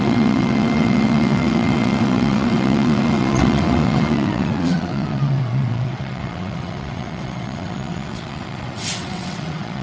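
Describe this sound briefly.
Rear-loading McNeilus garbage truck running its packer cycle. The diesel engine rises from idle to a raised, steady speed, with a few clanks as the hydraulic packer blade sweeps and compacts the load of yard waste.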